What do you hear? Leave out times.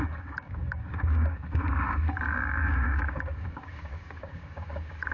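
Water rushing and splashing against the hull of an RS300 sailing dinghy under way, surging and easing repeatedly as the bow cuts through the chop, over heavy wind buffeting on the microphone.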